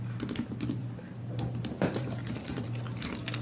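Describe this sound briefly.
Rapid, irregular clicks and taps like typing, over a faint steady low hum.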